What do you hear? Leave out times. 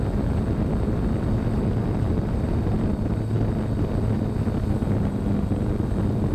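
DJI Phantom quadcopter's electric motors and propellers buzzing steadily while it hovers, picked up by the GoPro Hero 4 mounted on the drone, with a constant low hum and a thin high whine.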